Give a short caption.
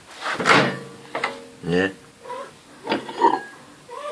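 A few light knocks and clicks of kitchen containers being handled: a stew pot with a glass lid and a glass bowl.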